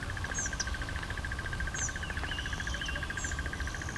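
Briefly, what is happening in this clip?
Bush ambience: a steady, rapidly pulsing insect trill, cricket-like, with four short high bird chirps and a couple of brief thin whistles over it.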